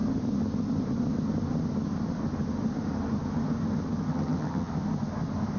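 Steady low rumble of a Delta II rocket in powered ascent, its main engine and strap-on solid ground-start motors burning.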